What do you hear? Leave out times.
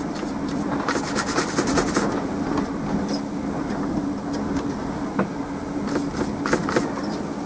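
Paintbrush working oil paint on the palette and canvas.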